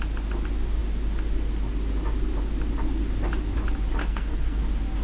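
Scattered light clicks at an irregular pace, about a dozen, over a steady low electrical hum.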